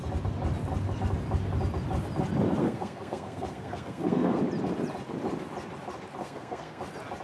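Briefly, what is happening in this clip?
An engine running steadily at idle with a low rhythmic beat, with people talking in the background.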